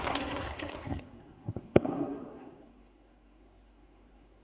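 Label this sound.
hum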